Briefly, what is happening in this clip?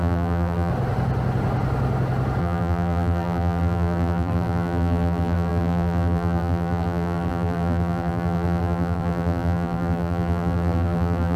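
Saen Saep canal express boat's large diesel engine running steadily at cruising speed, a loud constant low drone, with the rush of the churning wake along the hull.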